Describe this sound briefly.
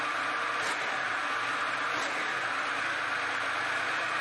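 Soviet V-2-family 38.8-litre V12 tank diesel running steadily at an even, unchanging speed.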